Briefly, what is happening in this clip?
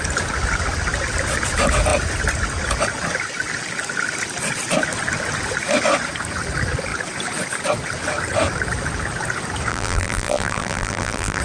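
Water trickling steadily.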